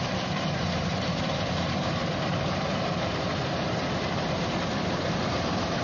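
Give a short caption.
Kubota DC-105X rice combine harvester's diesel engine and machinery running steadily, a constant low hum at an even level.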